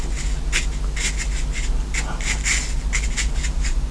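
Bristles of a flat brush dabbing and scrubbing dark watercolour paint onto paper in a string of short, irregular strokes. A steady low hum runs underneath.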